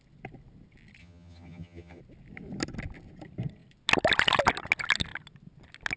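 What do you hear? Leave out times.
Underwater sound heard through a GoPro HD Hero 2 in its sealed underwater housing: scattered sharp clicks and knocks over a low rumble of moving water.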